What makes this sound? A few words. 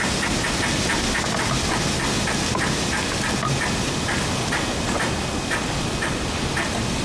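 clicks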